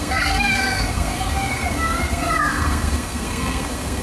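Two high-pitched, wavering cries in the first three seconds, the second dipping in pitch as it ends, over low room rumble.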